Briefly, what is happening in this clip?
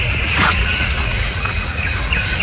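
Outdoor woodland ambience: birds calling on and off over a steady high insect drone and a low rumble.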